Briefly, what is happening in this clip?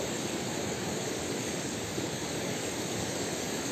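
Steady, even rushing noise with no rhythm or distinct events.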